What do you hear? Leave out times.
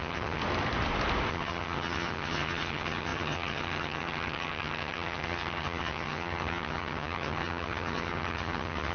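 Calm, steady rain.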